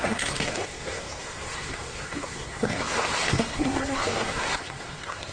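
Water splashing as a striped bass is grabbed by the lip at the side of the boat, loudest from about three seconds in, over rain pattering on the lake.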